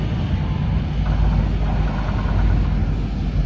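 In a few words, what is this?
ship engine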